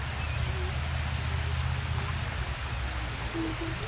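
Steady outdoor rushing noise, an even hiss with a low rumble under it.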